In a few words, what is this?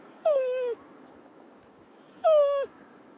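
dog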